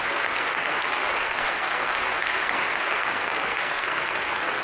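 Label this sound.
audience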